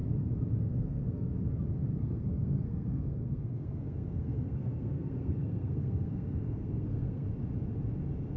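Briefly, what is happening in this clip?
Steady cabin noise of a Boeing 787 airliner in flight: a low rumble and rush of engines and airflow with no breaks, heard from inside the cabin by a window seat.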